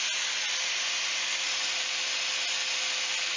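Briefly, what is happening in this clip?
Handheld power grinder running on a high-speed steel end mill tip, a loud steady grinding hiss over a motor tone.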